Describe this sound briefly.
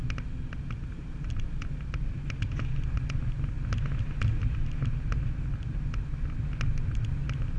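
An off-road 4x4 driving slowly on a dirt track, recorded from a camera on its bonnet.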